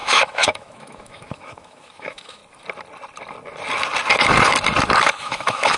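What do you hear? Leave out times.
Leaves, twigs and dirt scraping and rustling against a camera worn low on a dog as it noses through undergrowth, rough and crackly.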